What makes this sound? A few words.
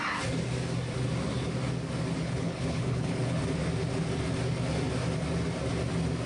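car engine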